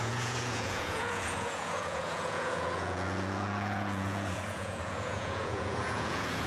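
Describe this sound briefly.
Turbo-diesel racing trucks' engines passing on a circuit, their pitch rising and falling as they accelerate and change gear, with repeated bursts of hissing.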